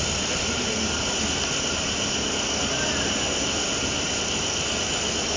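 A steady, loud mechanical drone with a constant hiss over it.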